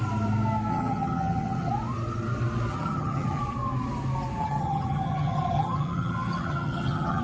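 Fire engine siren wailing: each cycle rises quickly, then falls slowly over about four seconds before rising again, with a second siren tone overlapping near the end. A low vehicle engine drone runs beneath.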